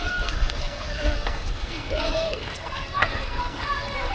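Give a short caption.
Children's voices calling and shouting in short high-pitched cries while they run alongside, with the patter of running feet and a low wind rumble on the microphone.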